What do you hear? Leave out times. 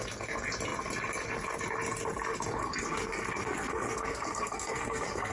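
Freshly boiled water poured in a thin stream from an electric kettle's spout into a narrow-necked bag.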